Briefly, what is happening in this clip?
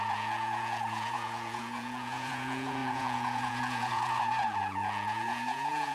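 Sport bike engine held at high revs during a rear-tire burnout, with the tire squealing steadily.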